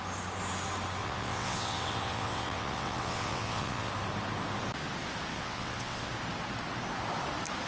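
Steady outdoor background rumble like distant road traffic, with a low steady hum that drops away about four and a half seconds in and a few faint high chirps over it.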